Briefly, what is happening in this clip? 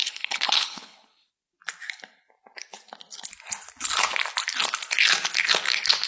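A cat eating raw meat close to the microphone.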